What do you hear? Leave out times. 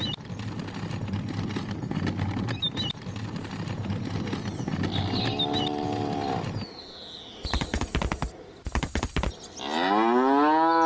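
Cow mooing.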